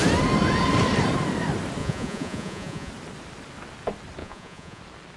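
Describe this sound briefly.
A rushing wash of noise.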